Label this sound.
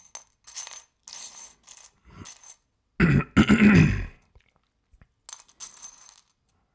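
cereal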